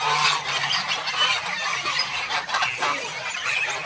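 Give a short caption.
A flock of domestic geese and goslings honking and calling without pause, many voices overlapping.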